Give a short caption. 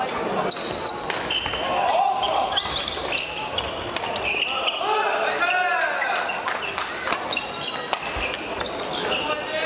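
Badminton doubles rallies in an echoing sports hall: sharp racket strikes on the shuttlecock and a few shoes squeaking on the court floor, over spectators' talking and calls.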